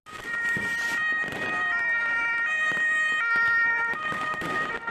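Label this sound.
ambulance siren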